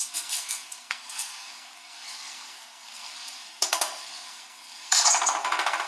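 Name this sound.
tile tapping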